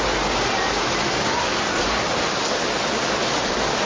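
Heavy downpour: a steady, dense hiss of rain pouring onto the road.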